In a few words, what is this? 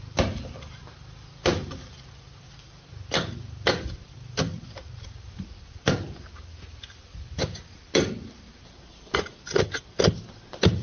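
knocking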